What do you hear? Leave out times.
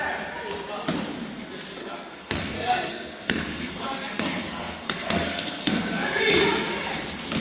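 Basketball being played in a gym: indistinct voices of players and onlookers, with a few irregular sharp thuds of the ball on the hardwood floor.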